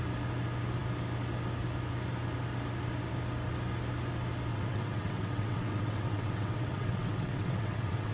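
Neon processing plant's vacuum pump and air blower running with a steady, even drone.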